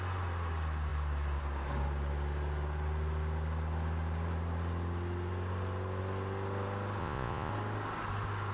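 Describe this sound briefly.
Toyota MR2 Spyder's 1.8-litre four-cylinder engine heard onboard, pulling uphill.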